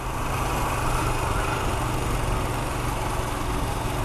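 Royal Enfield Scram 411's single-cylinder engine running steadily while the motorcycle cruises, with no change in revs. It runs smoothly, without pinging.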